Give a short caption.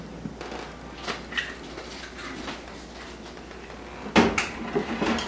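Kitchenware being handled on a countertop: soft clicks.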